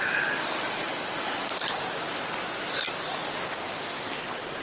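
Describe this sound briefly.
A few short clicks of a metal fork as a bite of fried potato is taken.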